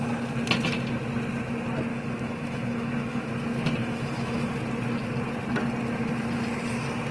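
Steady low hum of a running grill-smoker, with a few light clicks of metal tongs against the grill grate as meat is lifted off.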